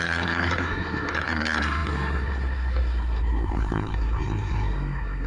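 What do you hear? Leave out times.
Go-kart engine heard from onboard, loud and running hard at high revs.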